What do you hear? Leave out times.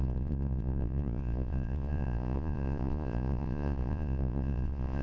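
Wind rushing over the microphone in flight.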